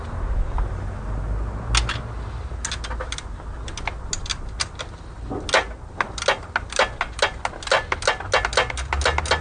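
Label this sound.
ratchet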